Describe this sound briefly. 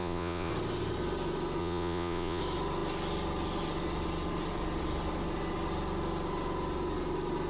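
Electric commuter train standing at a platform, its onboard equipment humming steadily, with a slow, even throb underneath.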